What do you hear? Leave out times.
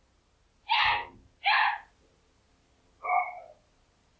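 A dog barking at a fox: eight short barks in bunches of three, two, one and two.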